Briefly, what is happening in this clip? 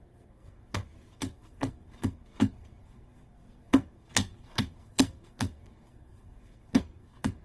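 2019 Bowman baseball cards being flipped one by one off a hand-held stack, each card giving a sharp click.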